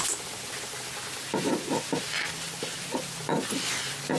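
Small, irregular clicks and taps of jewelry being handled and set down on a tabletop, with a faint steady low hum coming in about halfway through.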